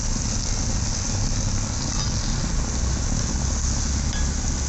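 Coconut oil sizzling faintly with fine crackling in a cast unniyappam pan as wheat-flour unniyappam fry. Metal utensils click sharply against the pan a couple of times, the sharpest about four seconds in.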